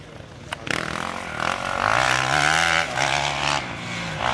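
Enduro dirt bike engine revving as the rider accelerates along a dirt track, its pitch rising and falling several times. It comes in loudly about a second in after a quieter start.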